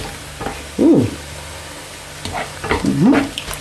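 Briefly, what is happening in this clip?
A plastic cooking spoon stirring shrimp frying in a nonstick pan: a run of separate scraping strokes against the pan over a soft frying sizzle.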